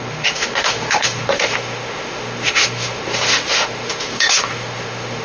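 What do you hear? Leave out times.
Steel ruler and aluminium speed square clinking and tapping on wooden boards as they are laid down and shifted, in irregular clusters of sharp clicks, over a faint steady hum.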